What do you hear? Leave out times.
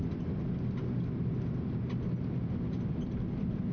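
Cabin noise of a Boeing 767-300 taxiing: the engines' steady low hum at taxi power, with scattered light clicks and rattles from the cabin.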